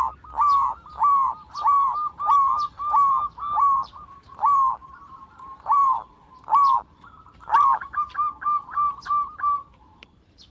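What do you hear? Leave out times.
Zebra dove (perkutut) cooing: rapid series of short, clipped notes repeated in bouts.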